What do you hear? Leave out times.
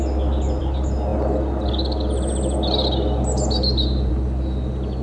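A songbird singing short, varied high phrases and trills with pauses between them.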